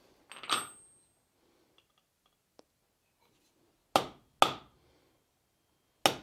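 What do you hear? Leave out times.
Hand hammer striking red-hot steel bar on an anvil, in quick bursts of three to five blows with a bright ring and short pauses between bursts.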